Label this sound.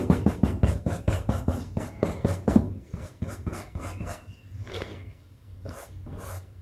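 paintbrush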